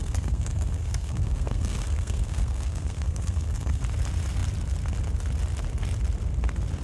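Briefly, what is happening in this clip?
A large fire burning.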